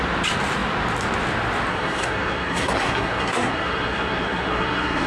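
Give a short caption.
1979 Chevrolet Caprice coupe's driver door being opened: a few light clicks.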